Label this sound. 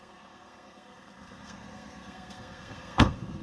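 car door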